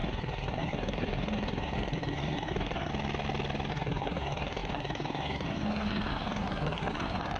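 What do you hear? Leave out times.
Helicopter flying in, setting down on a helipad and running on the ground with its rotors turning: a steady, loud engine-and-rotor sound.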